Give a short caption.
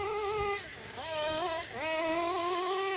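GS Racing Storm Evo nitro RC buggy's 3.5 cc (.21) glow engine running hard, its pitch rising and falling over and over as the throttle is opened and closed.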